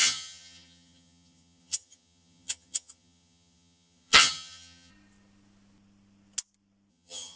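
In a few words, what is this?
rifle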